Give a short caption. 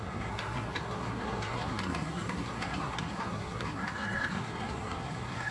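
Narrow-gauge forest railway train running along the track: a steady rumble with wheels clacking over the rail joints.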